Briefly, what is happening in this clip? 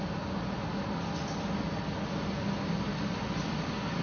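Electric butter churn's motor running steadily with a constant hum, churning to make butter, with a few faint ticks.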